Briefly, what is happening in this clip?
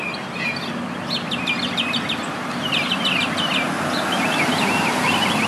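Mockingbird singing: a long run of varied phrases, each a quick series of repeated chirps, with short pauses between, over a steady low background hum.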